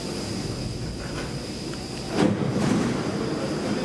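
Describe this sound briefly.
Metro train running through the station with a steady high-pitched wheel squeal over a low rumble.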